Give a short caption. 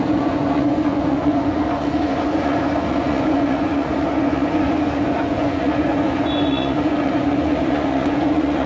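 Loud, steady roar of the burner under a large wok of hot oil, with the oil sizzling and bubbling as battered fish pieces deep-fry.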